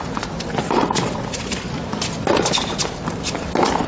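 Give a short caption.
A long tennis rally on a hard court.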